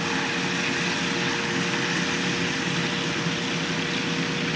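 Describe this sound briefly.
RANS Coyote ultralight's Rotax two-stroke engine and propeller running steadily.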